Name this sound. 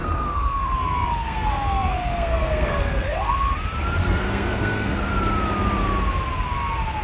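siren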